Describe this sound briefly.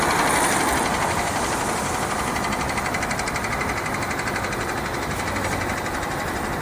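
Steady street traffic noise from a multi-lane road.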